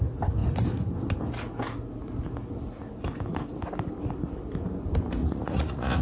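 A phone being handled and moved about close to its microphone: scattered small clicks, knocks and scrapes.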